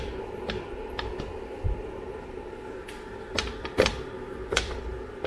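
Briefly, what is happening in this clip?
Scattered light clicks and taps of metal parts as the inner cover of a Triumph four-speed motorcycle gearbox is fitted over its shafts.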